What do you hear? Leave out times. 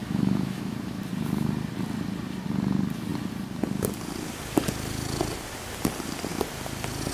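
Domestic cats purring right at the microphone, a low rumble that swells and eases with each breath.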